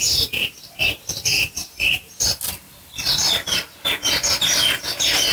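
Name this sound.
bird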